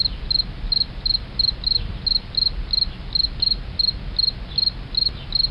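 A cricket chirping faintly and steadily, short high chirps at about three a second, over a low background hum.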